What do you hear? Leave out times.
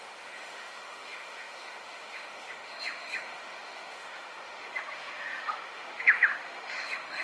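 Stream water running steadily, with wild birds chirping over it.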